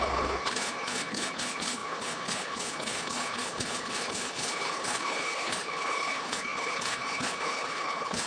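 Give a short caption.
MIG welding, tacking steel caster plates onto a square-tube frame.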